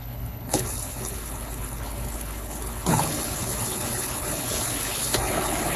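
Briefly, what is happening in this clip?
Stir-fry simmering and sizzling in a frying pan, a steady bubbling hiss, broken by a couple of brief knocks.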